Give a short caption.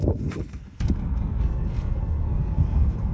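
Wind and road noise inside a moving car with a window open.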